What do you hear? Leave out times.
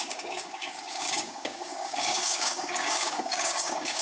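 De'Longhi Stilosa espresso machine's steam wand hissing loudly as it steams and froths milk in a glass jug.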